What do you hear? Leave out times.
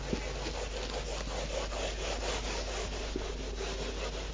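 A handheld whiteboard eraser rubbing back and forth across a whiteboard, wiping off marker writing.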